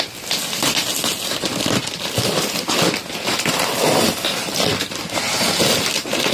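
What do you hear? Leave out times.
A cardboard shipping box being opened with scissors: irregular snips and scrapes through packing tape and cardboard, tape tearing, and plastic wrapping crinkling, in short uneven bursts.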